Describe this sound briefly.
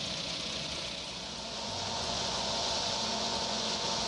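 Tractor-powered wheat thresher running steadily: the tractor engine and the thresher's spinning drum and belts.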